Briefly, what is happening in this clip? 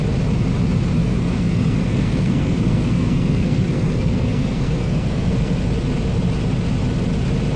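John Deere 9570 combine harvesting corn, heard from inside its cab: the engine and threshing machinery run under load as a loud, steady drone with a few constant humming tones.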